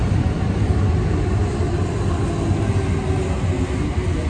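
E233-8000 series electric train pulling away down the line, its low rumble slowly fading as it recedes.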